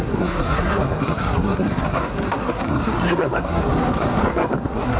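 A rental go-kart's small engine running under throttle at speed, heard from the driver's seat as a steady heavy low rumble.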